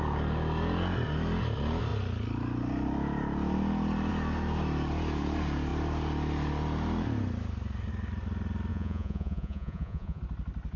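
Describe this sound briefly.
ATV engine running under throttle, its pitch rising and falling as it revs.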